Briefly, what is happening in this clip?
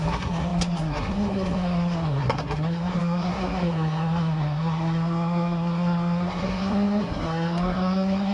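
Skoda Fabia rally car's turbocharged four-cylinder engine at high revs, heard from inside the cockpit, its pitch dipping briefly at each gear change.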